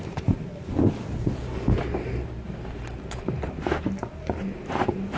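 Dog sniffing and nosing through a fleece snuffle mat for hidden treats: irregular quick sniffs and rustling of the fleece strips, with a few sharper clicks about a second and one and a half seconds in.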